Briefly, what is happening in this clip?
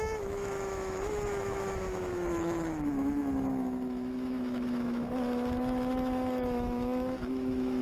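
Racing superbike engine at high revs, heard onboard: a steady high drone held around 10,000–11,000 rpm in third gear.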